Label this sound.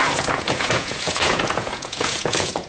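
plastic bag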